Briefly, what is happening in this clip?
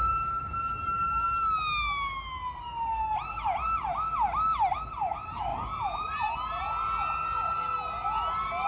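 Police car sirens.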